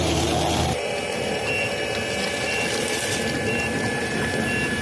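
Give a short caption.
Small electric motors and gearboxes of radio-controlled bulldozer and excavator models whirring as they work soil, with a steady high-pitched whine.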